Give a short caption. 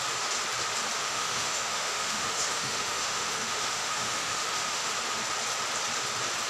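Steady hiss of running water that hardly changes throughout.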